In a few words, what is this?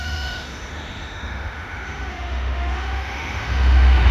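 RC paramotor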